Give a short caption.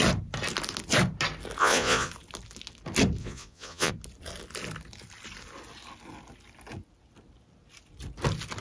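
A large lump of glossy slime with foam beads mixed in, squeezed, pressed and pulled by hand, giving irregular crackling pops and squishes as air pockets in it burst.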